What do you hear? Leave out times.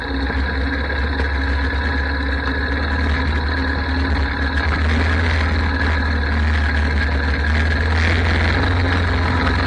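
Yamaha ATV's single-cylinder four-stroke engine running loud and steady as the quad rides along the trail.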